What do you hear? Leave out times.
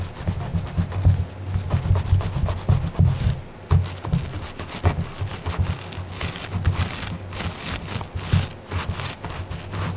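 Very long fingernails scratching and rubbing fast through hair and scalp, a dense, uneven run of short scratchy strokes.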